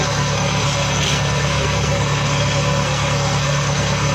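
Heavy diesel engine running steadily with an even low hum.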